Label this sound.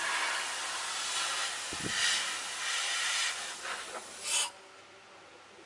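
compressed air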